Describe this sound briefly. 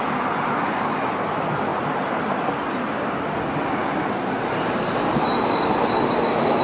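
Hong Kong Light Rail Phase 1 light rail vehicle approaching and pulling in alongside the platform, its wheels running on the rails with scattered clicks.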